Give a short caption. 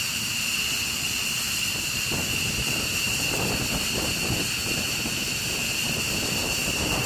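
F-15E Strike Eagle's twin turbofan engines whining steadily over a hiss.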